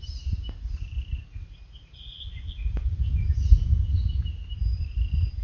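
Wind gusting against the microphone as a low, uneven rumble that grows stronger after the midpoint. Birds call with short chirps and a thin whistle above it.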